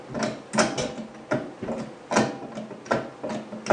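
Master Force click-type torque wrench having its handle twisted to set the torque, a series of sharp ratcheting clicks, about two a second, as the setting is dialed up toward 132 inch-pounds.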